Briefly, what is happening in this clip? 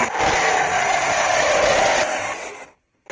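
Corded reciprocating saw (Sawzall) cutting the sheet-metal rear bumper of a kei truck, a steady rasp of the blade.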